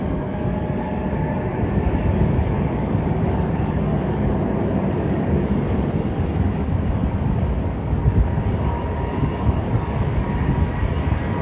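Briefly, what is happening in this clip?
Jet engines of an Alaska Airlines Embraer E175 coming in to land: a steady rumble with a faint whine that grows gradually louder as the jet arrives on the runway.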